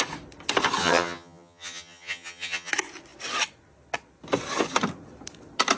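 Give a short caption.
Hands handling and arranging skincare products and their packaging: irregular clicks, taps and crinkles of plastic containers and foil sheet-mask packets, coming in quick clusters with short pauses between.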